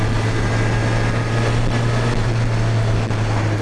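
Suzuki Katana's 999 cc inline-four running at steady revs while the bike cruises, heard from the saddle.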